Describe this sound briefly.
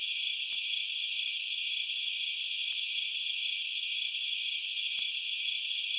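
Night insect chorus: a steady, high-pitched chirring with a fast regular pulse.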